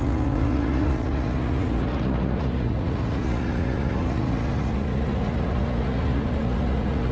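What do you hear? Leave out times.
Dirt bike engine running while riding along the road, its pitch shifting up and down with throttle changes, over steady wind rush.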